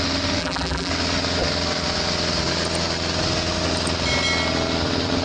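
Farm tractor diesel engines and forage-harvester machinery running steadily under load during a maize silage harvest: a continuous, even mechanical drone.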